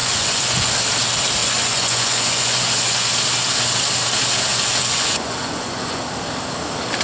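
Water rushing steadily into a plastic duck pond as it is being filled, with a low steady hum underneath. The sound cuts off abruptly about five seconds in, leaving a fainter background hiss.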